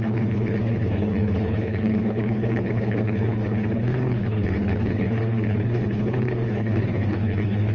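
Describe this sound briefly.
Hexacopter's six 750Kv brushless motors spinning 10-inch propellers, heard from the onboard camera as a loud, steady multi-tone drone.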